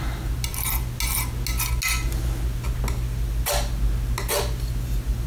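Steel palette knife scraped across watercolour paper in several short, irregularly spaced strokes, lifting paint to make a bark texture.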